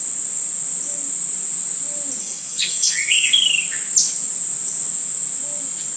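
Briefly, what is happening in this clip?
Summer woodland sound: a steady high-pitched insect drone.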